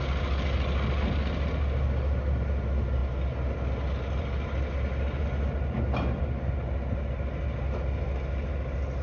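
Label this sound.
freight train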